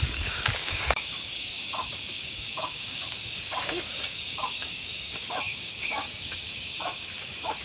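Steady high-pitched chirring of insects in dry grassland, faint, with soft short ticks about once a second over it.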